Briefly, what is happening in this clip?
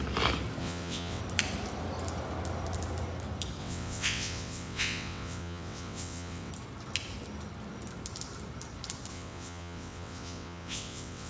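Irregular sharp ticks and taps, a dozen or so spread unevenly, over a faint steady hiss.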